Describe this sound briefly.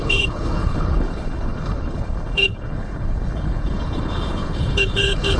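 Motorcycle engine revving up through the gears again and again while riding at speed, with wind and road noise on the microphone.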